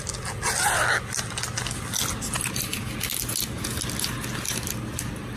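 A small zippered mesh pencil pouch being opened one-handed and handled: a brief rasp about half a second in, then scattered small clicks and rustles as the pouch and the pens inside are worked.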